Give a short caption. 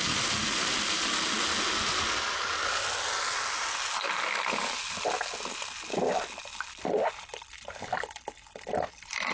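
Dark fizzy soda poured from a plastic bottle over ice into a glass jar mug. It fizzes with a steady hiss, and the pitch of the pour rises as the jar fills. After the fizz dies down, a run of loud gulps follows as it is drunk.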